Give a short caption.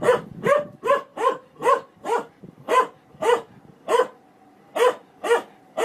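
A dog barking at a running front-loading washing machine.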